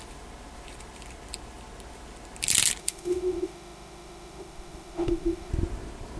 Bone Being cracked
Sound of bone being crushed (not actual bone, just hard taco shells.)